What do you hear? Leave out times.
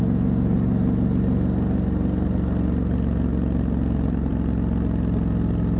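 Triumph Scrambler 1200 XC's 1200 cc parallel-twin engine running on the move, heard raw from the rider's seat. Its note holds steady.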